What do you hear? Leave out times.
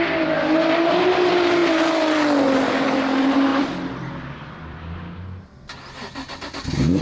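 Nissan VR38DETT twin-turbo V6 in a 200SX S13 drift car.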